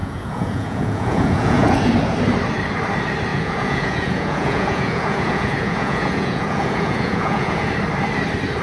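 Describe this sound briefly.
WAP-7 electric locomotive and a rake of ICF passenger coaches passing at speed, just after the tail of a horn blast.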